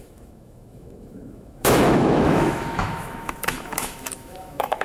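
A single rifle shot from an F-Class target rifle, a sudden loud report about two seconds in that rings on for about a second. Several sharp clicks follow as the bolt is worked.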